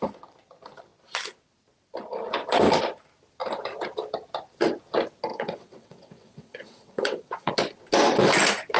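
Hard plastic tray knocked and shifted about by an African grey parrot rummaging in it among paper toy money: irregular thunks and rustles, loudest in a cluster near the end.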